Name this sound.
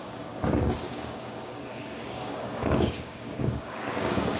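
vacuum cleaner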